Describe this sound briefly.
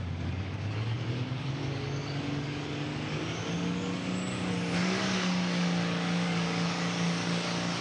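Turbocharged diesel engine of a Hot Farm class Ford pulling tractor (466 cubic inch, A pump) at full throttle under load, dragging a weight-transfer sled.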